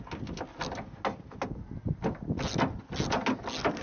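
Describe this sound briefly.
Hand ratchet clicking in quick runs as it backs a bolt out of the door's window regulator, a bolt reckoned to be cross-threaded.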